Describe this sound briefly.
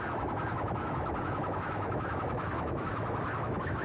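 Massed horn loudspeakers of a sound-system rig blaring at full volume. The sound is a loud, harsh, siren-like blare with a fast repeating warble, unbroken throughout.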